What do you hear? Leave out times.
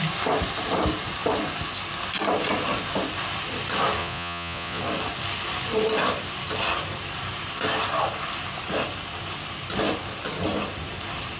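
Metal spatula scraping and tossing puffed rice with fried vegetables in a metal wok, in irregular scrapes and clinks.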